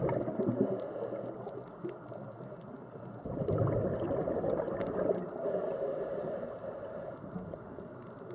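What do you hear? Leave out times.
Scuba diver's regulator breathing underwater.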